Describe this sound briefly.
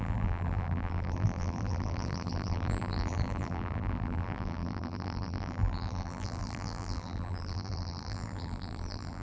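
Small birds singing in short, repeated chirping phrases.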